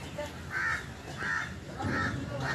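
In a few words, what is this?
crow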